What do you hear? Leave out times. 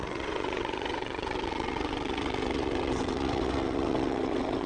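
US Park Police helicopter running low over the river in a search, a steady rotor beat with a whine of engine tones.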